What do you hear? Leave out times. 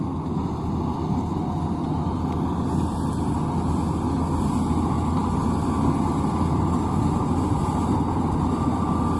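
Maxxi NDR85 Turbo Matic rice combine harvester running steadily as it harvests, a low engine hum with machinery noise.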